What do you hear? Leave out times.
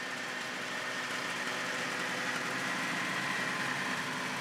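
Arctic Cat Panther snowmobile's fan-cooled Kawasaki 440 two-stroke engine running at a steady idle.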